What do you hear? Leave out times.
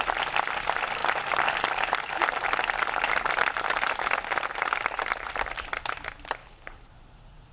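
Large outdoor audience applauding.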